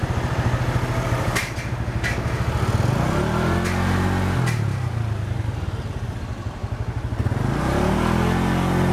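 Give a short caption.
Small motorbike engine running under way, with steady wind and road noise.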